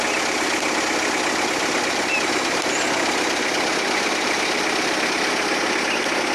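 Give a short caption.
A boat's motor running steadily as the boat cruises along, an even drone with no change in speed.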